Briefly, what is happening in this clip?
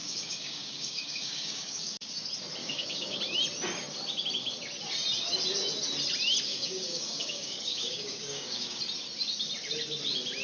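A flock of European goldfinches chirping and twittering together, a dense, unbroken chorus of high, quick calls overlapping one another.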